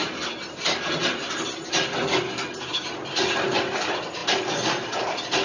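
Thin metal sheet being scored by hand with a long pointed cutting bar dragged along it: irregular scraping and clicking as the sheet flexes and rattles.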